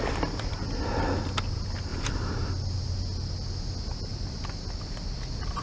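Steady high-pitched insect buzz in the background, with a few faint scattered clicks as pliers work a hook out of a caught fish's mouth.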